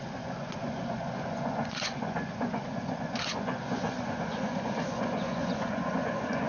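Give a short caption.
ADtranz DE2000 diesel-electric locomotive hauling an InterCity train, heard from a distance: a steady engine drone and the rumble of the coaches on the track, with a few sharp clicks.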